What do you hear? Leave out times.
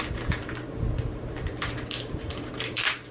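Clear plastic packaging being handled and crinkled.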